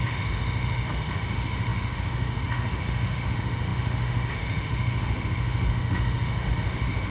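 Honda Rancher ATV's single-cylinder four-stroke engine idling, a faint steady low hum.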